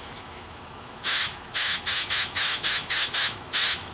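Aerosol spray can sprayed in about ten short bursts of hiss, starting about a second in, some in quick succession.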